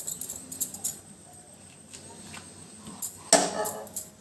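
A spoon tapping and scraping lumps of butter into a non-stick pan: light clicks near the start, then a louder run of scrapes and knocks about three and a half seconds in.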